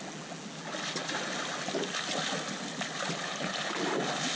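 Small waves lapping and sloshing irregularly against the side of a boat's hull.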